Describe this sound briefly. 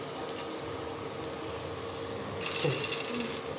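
Sliced onions and ginger frying in hot oil and ghee, a steady gentle sizzle with a faint hum underneath.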